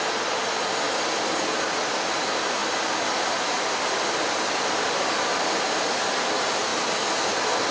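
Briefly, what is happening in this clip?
Steam locomotive 35028 Clan Line, a rebuilt Merchant Navy class Pacific, blowing off steam at its safety valves while it stands: a loud, steady roaring hiss. The boiler is at full pressure.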